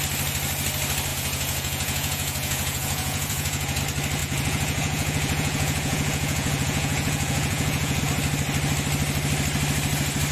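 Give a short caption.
Sawmill band saw running steadily and cutting lengthwise through a large log: a constant machine hum with an even hiss from the blade in the wood.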